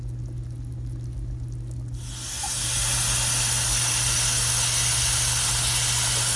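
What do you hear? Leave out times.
Kitchen tap running onto rice noodles in a bowl.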